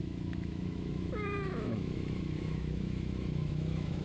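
A tabby cat with a severe fungal skin infection gives one short meow, falling slightly in pitch, about one and a half seconds in, over a steady low hum.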